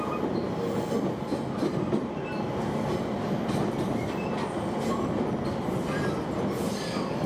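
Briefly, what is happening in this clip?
Running noise of a JR East Joban Line electric train heard from inside the passenger cabin.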